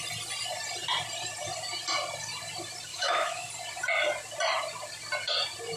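Metal spoon scraping and tapping against an open tuna can, knocking the tuna out into a cooking pot: about six short clinks at uneven intervals.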